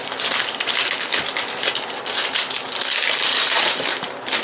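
Foil wrapper of a trading-card pack crinkling as it is handled and peeled open by hand: a dense run of sharp crackles, loudest about two and a half to three and a half seconds in.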